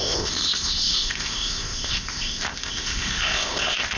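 Insects chirping in a steady pulse, about two chirps a second, with a few sharp clicks from fishing tackle being handled, the loudest near the end.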